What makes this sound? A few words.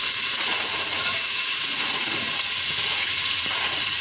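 frying onion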